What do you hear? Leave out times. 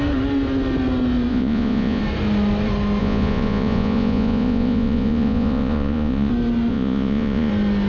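Suzuki GSX-R 1000's inline-four engine running under way, its note rising and falling gently several times as the throttle is opened and eased through a run of bends.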